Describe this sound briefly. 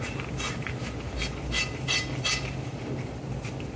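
A cat eating: faint, irregular small clicks and ticks of chewing and mouth sounds, over a faint steady low hum.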